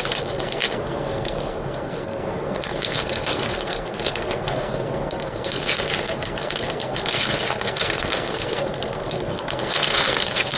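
Paper sleeve of a McDonald's hash brown crinkling in the hand while the hash brown is bitten and chewed, in several crackly bursts.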